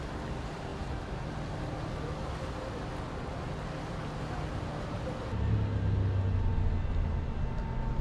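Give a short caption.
Outdoor city ambience with a low engine drone.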